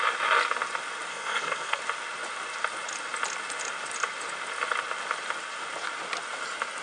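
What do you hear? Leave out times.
Steady rain hiss with scattered pattering and crackle.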